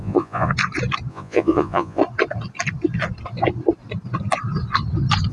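Close-miked eating sounds: wet mouth clicks and lip smacks while chewing fresh herb leaves, sharp irregular clicks several times a second over a low rumble.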